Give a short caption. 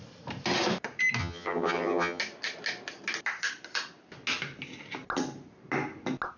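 Kitchen handling sounds: plastic wrap crinkling and rustling around frozen tortilla wraps on a plate.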